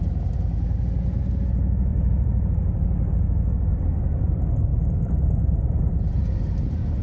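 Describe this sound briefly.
Motorcycle engine running at low speed, a steady low rumble as the bike rolls along.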